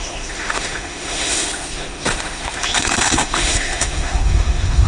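A single sharp knock, then a quick flurry of sharp clattering or flapping strokes, over a low steady rumble.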